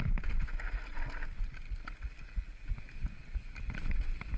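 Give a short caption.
Mountain bike descending a rocky trail: a constant rattle and knock of tyres and frame over loose stones, with wind buffeting the action camera's microphone.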